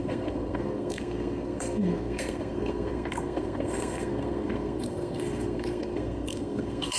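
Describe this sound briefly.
Close-up eating: chewing a mouthful of fried noodles.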